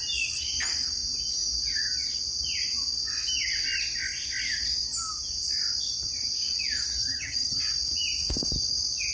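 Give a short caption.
Steady high-pitched drone of an insect chorus.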